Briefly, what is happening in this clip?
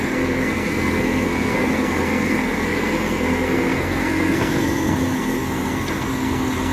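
Diesel engine of a Case backhoe loader running steadily while the backhoe digs soil and loads it into a trolley.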